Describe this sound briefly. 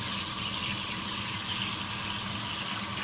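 Soutzoukakia meatballs frying in hot oil in a pan: a steady sizzle with spattering oil.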